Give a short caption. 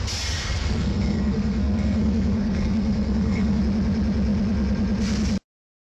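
Amtrak GE P42 Genesis diesel locomotives bringing a passenger train into a station.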